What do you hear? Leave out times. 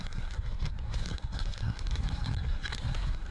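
Typhoon wind buffeting the microphone in a steady low rumble, with rain and sea spray ticking against the camera.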